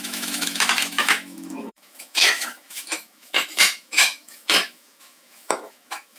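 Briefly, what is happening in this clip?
Sharp taps and clicks of tools and plastic flashlight parts being handled.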